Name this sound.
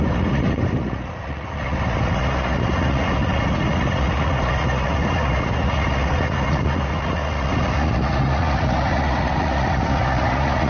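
truck engine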